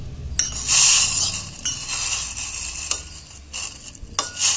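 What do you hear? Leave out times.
A metal spoon stirring water and China grass (agar-agar) in a stainless steel pot, scraping and clinking against the pot's sides and bottom in uneven strokes, with a few sharp clinks. A low steady hum runs underneath.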